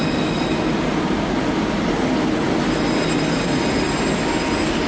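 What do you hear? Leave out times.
A light-rail tram running through an underground station, with a steady low rumble of wheels on rail and a faint motor whine.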